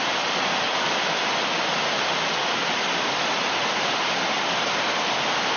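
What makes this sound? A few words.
water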